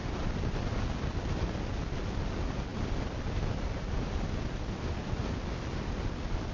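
Steady rushing air noise from a Hunter Low Profile ceiling fan spinning at speed, with no separate motor hum or ticking.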